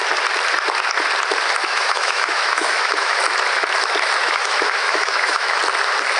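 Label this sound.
applause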